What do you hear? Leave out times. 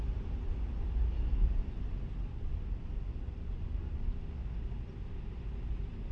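A car driving slowly along a street, its low engine and road rumble easing as it slows and stops.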